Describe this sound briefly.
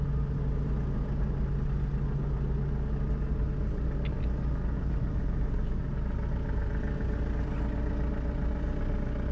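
Car engine running under a steady low rumble.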